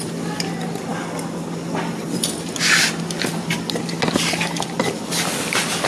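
Baby monkey handling the camera up close: rustling as its fur brushes the microphone, with scattered sharp clicks, the loudest about four seconds in.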